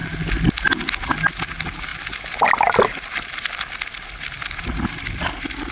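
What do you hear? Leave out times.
Underwater sound through a camera housing: a steady scatter of faint clicks and crackles over a low water rumble.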